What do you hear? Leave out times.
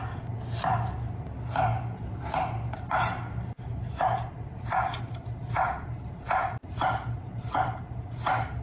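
Chef's knife slicing daikon radish and carrot on a thick wooden cutting board.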